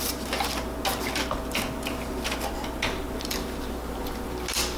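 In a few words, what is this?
plastic bag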